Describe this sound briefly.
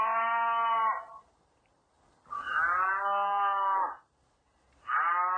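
Cows mooing.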